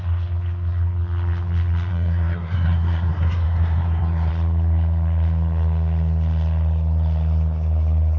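Steady engine drone, a low hum with a stack of even overtones that holds its pitch throughout.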